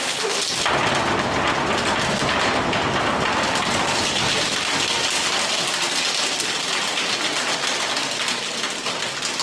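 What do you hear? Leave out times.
A choir's body-percussion rainstorm.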